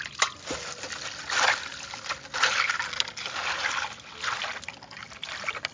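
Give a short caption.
Water poured from a metal bowl over mud-caked selenite crystals on a wire-mesh sifting screen, splashing and trickling through the mesh as they are rinsed clean. It comes in several uneven surges, one after another.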